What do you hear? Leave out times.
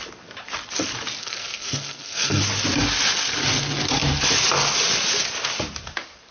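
Kitchen clatter of dishes and cutlery, in two long spells of clinking and rattling.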